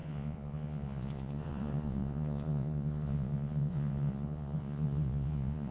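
Motorboat engine running with a steady hum.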